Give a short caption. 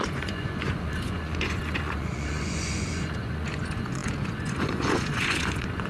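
Low, steady rumble of a Metrolink train creeping slowly out of a train wash.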